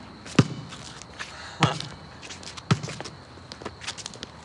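A basketball being dribbled on a hard court: three solid bounces about a second apart, with footsteps scuffing between them.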